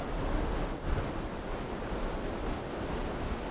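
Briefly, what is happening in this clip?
Ocean surf breaking steadily.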